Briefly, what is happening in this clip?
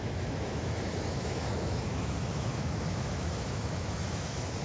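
Heavy ocean surf breaking over rocks.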